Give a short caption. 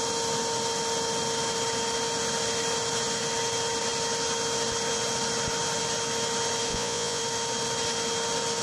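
Vacuum cleaner running through its hose with the nozzle drawn over a cat's fur: a steady motor whine over the rush of air, the tone shifting slightly a couple of times as the nozzle moves.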